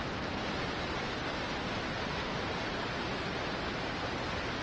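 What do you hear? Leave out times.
Steady rush of flowing river current, an even wash of water noise that holds at one level throughout.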